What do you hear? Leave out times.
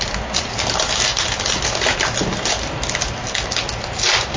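Trading-card pack wrappers crinkling and tearing as packs of 2018 Elite football cards are opened and handled. The crackling is faint and continuous, with a few sharper snaps.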